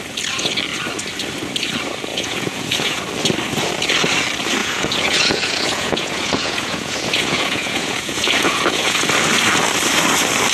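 Cross-country skis swishing and scraping over packed, frozen snow, with the clicks of ski poles planting, as skiers pass; it grows louder near the end as one skier comes close.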